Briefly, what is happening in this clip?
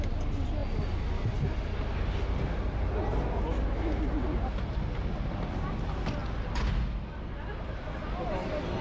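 Steady engine drone of a coach bus heard from inside the passenger cabin.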